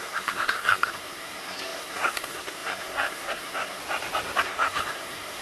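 A dog panting, faint and quick, at about four short breaths a second, in two runs with a pause of about a second between them.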